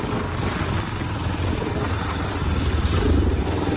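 Motorbike engine running as the bike is ridden, with steady road and wind noise; it gets a little louder about three seconds in.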